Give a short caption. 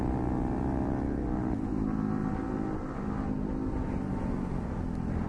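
Sport motorcycle engine running under way at road speed, its note shifting a little in pitch with the throttle, over a heavy low wind rumble on the rider's microphone.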